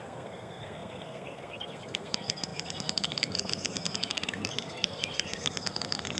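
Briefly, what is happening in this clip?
Great snipe lekking: repeated bouts of rapid clicking that run into high, warbling twitters.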